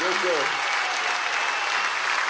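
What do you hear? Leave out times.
Audience applauding steadily, with a few whistles and shouts of cheering.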